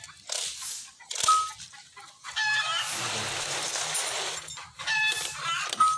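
Chickens giving short pitched clucks and squawks, about one every two and a half seconds, among a few sharp metal clinks that ring briefly. A steady hiss runs for about two seconds in the middle.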